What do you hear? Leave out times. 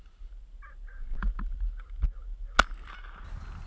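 Birds calling in short bursts at intervals over a steady low wind rumble on the microphone. A single sharp crack.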